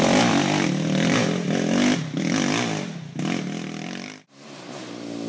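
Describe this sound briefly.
Sport quad (ATV) engines revving and accelerating on a dirt trail, the pitch rising and falling with the throttle as the quads pass.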